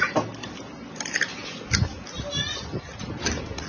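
Close-miked eating sounds: biting and chewing food, with many short wet mouth clicks and a louder low burst about two seconds in.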